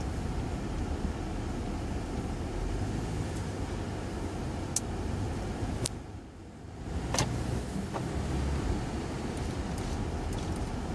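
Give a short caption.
A 2011 Acura TSX driving slowly, heard from inside the cabin: a steady engine and tyre rumble.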